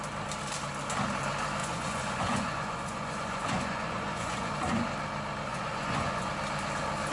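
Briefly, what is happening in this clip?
John Deere tractor running steadily while brush cutting.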